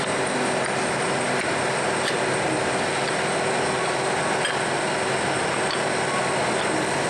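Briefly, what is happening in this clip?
Steady, loud drone of workshop machinery with a faint low hum.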